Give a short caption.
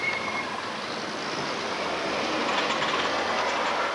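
A train or metro car running steadily.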